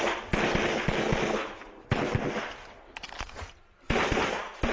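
A string of loud pistol shots, about eight, some in quick pairs and some with longer gaps, each with a short echoing tail.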